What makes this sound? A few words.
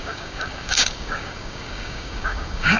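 airsoft gun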